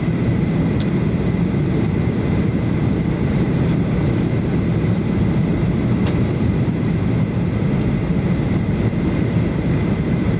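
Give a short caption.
Steady cabin noise inside a Ryanair Boeing 737-8200 on its descent to land: the low rush of airflow and its CFM LEAP-1B engines, with a thin steady whine above it.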